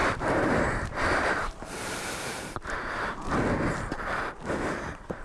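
Heavy, laboured breathing close to the microphone, in rough swells about a second apart. Under it the Himalayan 450's single-cylinder engine thuds at low revs.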